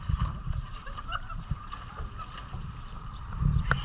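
Outdoor riverside noise: an uneven low rumble that swells and fades, with faint distant voices. A sharp knock comes near the end.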